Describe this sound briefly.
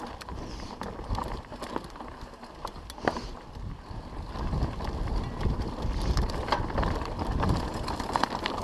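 Mountain bike riding fast down rough dirt and rocky singletrack: tyres crunching over the ground, with constant rattling and knocks from the bike as it hits bumps, and wind rumbling on the microphone.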